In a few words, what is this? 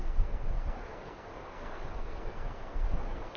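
creek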